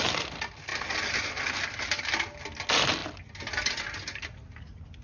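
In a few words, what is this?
snail shells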